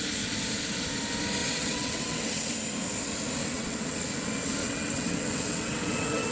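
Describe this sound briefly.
USCG HH-65 Dolphin twin-turbine helicopter starting up: the turbine whine rises steadily in pitch as the engines spool up and the rotors come up to speed.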